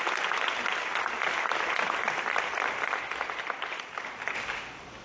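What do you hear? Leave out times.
Audience applauding, with some single claps standing out close by.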